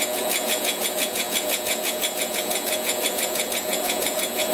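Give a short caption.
Gear hobbing on a Rivett 608 lathe: the hob cuts the teeth of a small gear while a stepper motor turns the blank through a belt drive. The machine runs steadily, with a fast regular pulse and several steady whining tones.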